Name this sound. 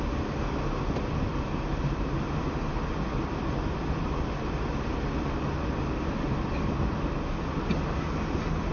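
car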